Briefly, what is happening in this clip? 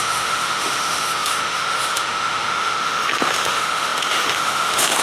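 Dry fallen leaves crackling and rustling as a garter snake crawls through them.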